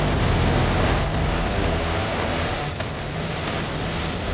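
RC scale crawler's electric motor and drivetrain running steadily as it crawls over rock, under a steady hiss of wind noise on the microphone. A single short click about three seconds in.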